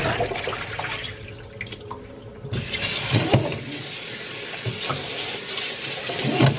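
Water running from a tap, the flow getting stronger about two and a half seconds in, with a few short knocks and clunks along the way.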